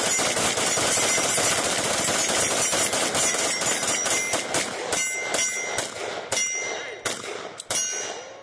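Several handguns fired rapidly at the same time in a magazine dump: a dense, continuous stream of overlapping shots that thins after about five seconds into scattered single shots as the shooters run their magazines empty. The later shots are followed by a brief metallic ring.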